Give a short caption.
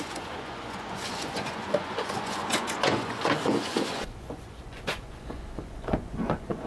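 Hands working loose a plastic coolant reservoir in a car's engine bay: irregular clicks, taps and knocks of plastic and metal parts being handled.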